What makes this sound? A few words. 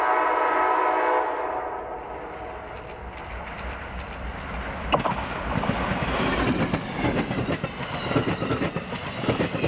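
train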